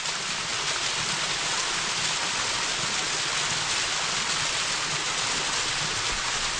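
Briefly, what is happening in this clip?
Steady rushing of water from a rain-fed waterfall, an even unbroken noise.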